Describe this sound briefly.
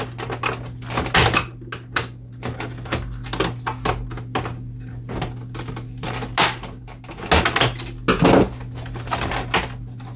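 Irregular plastic clicks, snaps and knocks from a Canon Pixma MG6220 printer's plastic housing being pried and unclipped with a screwdriver and handled, with a few louder knocks among them, over a steady low hum.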